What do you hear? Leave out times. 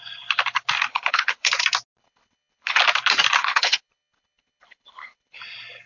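Computer keyboard typing in quick runs of keystrokes.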